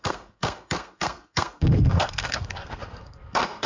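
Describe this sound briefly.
Rapid pistol shots fired in quick strings.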